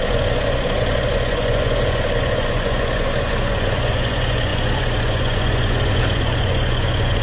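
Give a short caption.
2011 BMW 335i's 3.0 L turbocharged inline-six idling steadily.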